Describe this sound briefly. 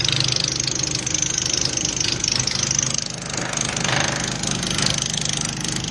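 Jinma 8-inch PTO wood chipper running off a tractor, with the engine's steady deep hum.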